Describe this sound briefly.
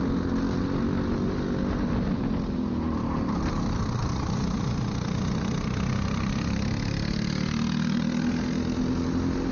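Briggs & Stratton LO206 single-cylinder four-stroke kart engine running at racing speed. Its pitch drops several times and climbs again, the revs falling into corners and rising on the straights.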